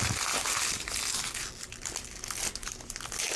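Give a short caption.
Plastic Panini Prizm baseball card pack wrappers being crinkled and torn open by hand.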